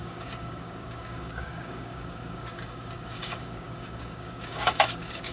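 Steady hum of a room air conditioner, with a few faint clicks and a short clatter of plastic knocks about four and a half seconds in, as a radio's plastic back cover is moved and set aside.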